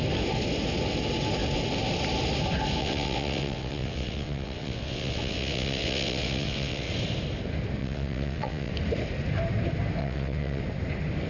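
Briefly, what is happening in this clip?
Wind noise on an outdoor microphone, uneven and without any clear pitch.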